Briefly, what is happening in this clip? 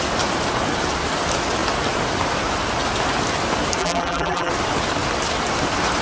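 Steady rain falling.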